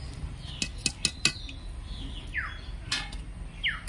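A bird calls three times, each a short whistled note falling in pitch. About a second in, a few sharp metal clinks, a metal slotted ladle knocking against an iron kadhai.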